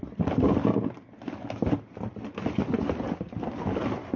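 Rummaging through a cardboard box of papers and odds and ends: paper and cardboard rustling, with many small irregular clicks and knocks as objects are shifted about.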